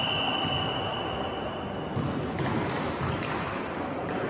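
Busy sports-hall noise during an amateur volleyball match: echoing game and bench noise, with a steady high tone held for about the first two seconds.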